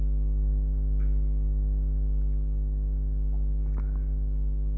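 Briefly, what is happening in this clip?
Steady electrical mains hum from the recording setup, with two or three faint clicks.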